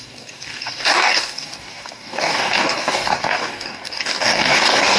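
A hard plastic toy truck knocks with a sharp clatter about a second in as it goes into a woven plastic sack among other toys. The sack's stiff woven material then crinkles and rustles twice as it is handled and gathered.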